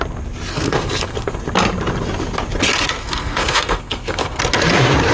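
A cardboard toy box being handled and opened, with scattered taps and clicks. In the last second and a half comes a rustling scrape as the plastic tray slides out of its cardboard sleeve.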